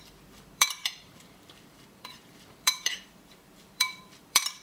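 Metal spoon stirring chopped tomatoes and herbs in a glass bowl, clinking against the glass: about nine short ringing clinks at uneven intervals.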